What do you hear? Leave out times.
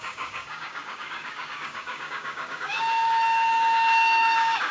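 Wheeltappers steam sound file on the DCC sound decoder of a Bachmann Webb Coal Tank model locomotive, playing through a small sugarcube speaker: a steady run of exhaust beats as the engine runs.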